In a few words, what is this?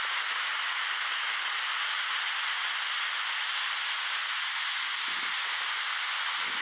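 ocean surf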